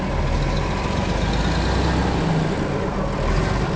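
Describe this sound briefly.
Fiat 691 truck's diesel engine idling steadily, heard close to its exhaust pipe.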